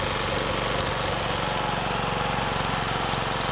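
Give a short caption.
Yanmar TC14 walking tractor's single-cylinder diesel engine running steadily under load, driving the rear tiller that forms the vegetable beds.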